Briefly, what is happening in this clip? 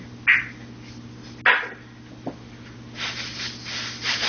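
Thin plastic bag rustling and crinkling as it is handled and opened. A few short rustles and a sharp click come first.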